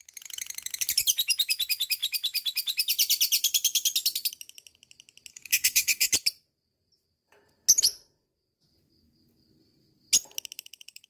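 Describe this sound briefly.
Lovebird ngekek: a long, fast, high-pitched chattering trill, in bursts.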